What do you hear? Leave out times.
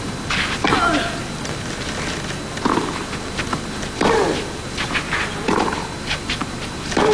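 Long tennis rally on clay.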